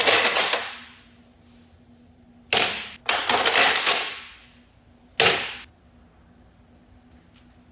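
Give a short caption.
Bora Speedhorse XT metal sawhorse being handled at its quick-release, its folding legs swinging and snapping into place with loud metallic clatters.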